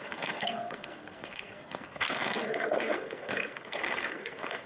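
Walking and handling noise: footsteps with clothing brushing against the phone's microphone, and one louder rustle about two seconds in.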